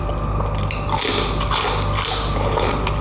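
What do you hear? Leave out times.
Close-up chewing and crunching of crispy deep-fried pork belly (lechon kawali) with rice.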